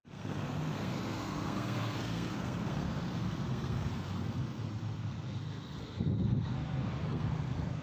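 Riding a motorbike through busy street traffic: steady engine and road noise with wind rushing over the microphone and other motorbikes around. The sound cuts out completely for a moment just under half a second in, and gets louder and lower about six and a half seconds in.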